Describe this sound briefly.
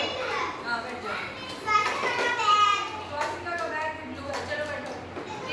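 Young children's voices talking and calling out, several at once.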